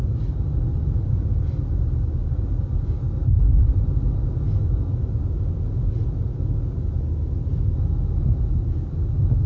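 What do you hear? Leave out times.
Low, steady rumble of a car driving on a paved road, heard from inside the cabin.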